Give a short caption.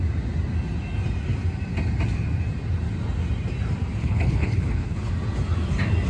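Double-stack intermodal freight train's well cars rolling past close by: a steady low rumble with wheels clacking over rail joints and a faint thin squeal from the wheels at times.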